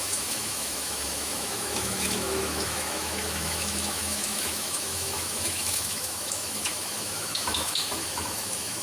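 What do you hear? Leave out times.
Breaded chicken balls deep-frying in hot oil, a steady sizzle.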